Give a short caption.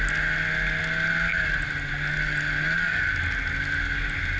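Snowmobile engine running under throttle through deep powder snow, its pitch rising and falling as the throttle is worked.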